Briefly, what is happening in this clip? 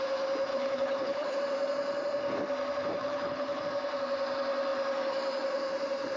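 Electric bike motor whining at a steady pitch that drifts slightly up and down with speed, over a rushing noise of wind and tyres on pavement.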